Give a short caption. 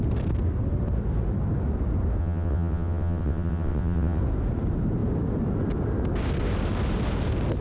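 Wind buffeting the camera microphone on a moving car: a loud, steady low rumble.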